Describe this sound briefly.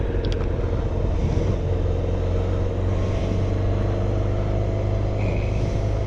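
Motorcycle being ridden at a steady pace: the engine runs evenly under road noise, its pitch drifting gently up and down.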